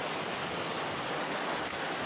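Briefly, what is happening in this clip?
Shallow mountain creek rushing and splashing over rocks, a steady water noise.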